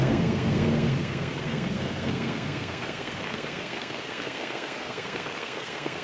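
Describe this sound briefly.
Steady rain falling.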